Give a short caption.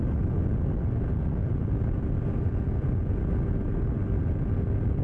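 Yamaha MT-03's parallel-twin engine with a Paolucci aftermarket exhaust running steadily at high cruising speed, mixed with heavy wind rush on the microphone. The pitch holds level without rising or falling.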